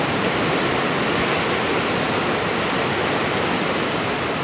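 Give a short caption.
Steady ocean surf washing continuously against the shore, with no breaks or single splashes standing out.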